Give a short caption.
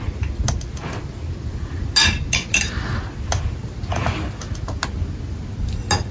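Knives and forks clinking and scraping on plates as food is cut and eaten.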